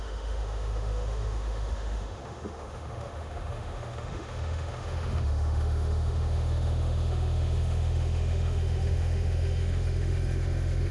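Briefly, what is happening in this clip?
Farmall 756 tractor's six-cylinder engine running as the tractor drives out and past.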